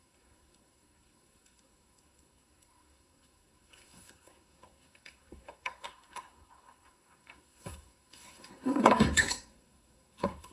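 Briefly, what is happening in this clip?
Intermittent handling noise of small tools and guitar-wiring parts being worked at a bench: scattered clicks and light clatter.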